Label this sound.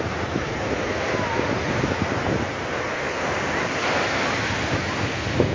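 sea waves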